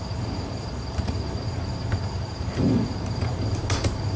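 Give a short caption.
A steady, faint high-pitched tone in the background, like an insect's trill, with two sharp clicks.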